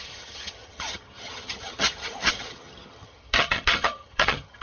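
Rubbing and handling noise, then about a second and a half of quick sharp clacks near the end: wooden table slats being laid into a folding metal camp-table frame, wood knocking on metal.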